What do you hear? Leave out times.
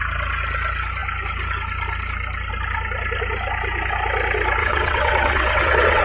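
Tractor engine running while pulling a round baler through straw, the baler's pickup and chamber working.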